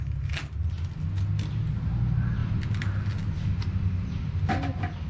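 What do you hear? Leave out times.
Ripe palmyra palm fruit being handled and its skin pulled off over a steel tray: scattered sharp cracks and knocks.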